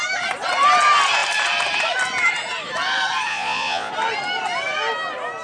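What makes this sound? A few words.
crowd voices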